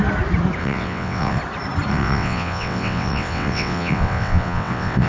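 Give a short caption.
Small birds chirping repeatedly in the background.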